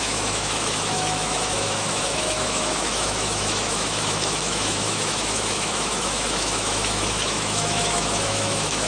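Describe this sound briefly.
Steady heavy rain.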